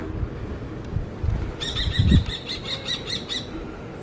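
Bird of prey calling: a rapid series of about ten shrill, even notes, about five a second, starting about two seconds in and stopping shortly before the end, with a few low thumps.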